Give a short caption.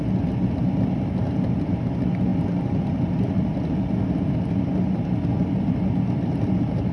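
Water at a rolling boil in a small stainless steel saucepan of eggs on an electric burner: a steady, low bubbling rumble.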